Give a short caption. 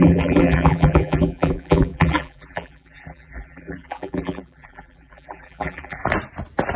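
A deck of oracle cards shuffled by hand.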